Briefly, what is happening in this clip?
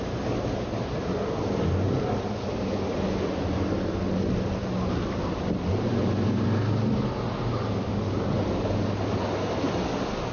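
Surf breaking and wind buffeting the microphone.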